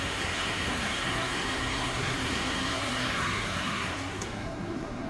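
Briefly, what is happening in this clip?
Handheld electric heat gun blowing hot air steadily over wet epoxy resin, a constant rushing hiss with a faint motor whine.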